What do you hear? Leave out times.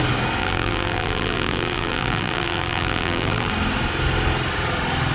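Power drill running fast and steady while boring a 1-inch hole into the wooden door edge for a deadbolt.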